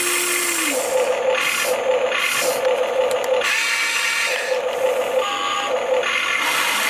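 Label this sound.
RC excavator motor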